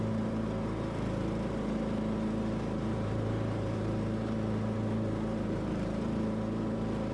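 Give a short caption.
Craftsman riding lawn mower's engine running steadily as the mower is driven.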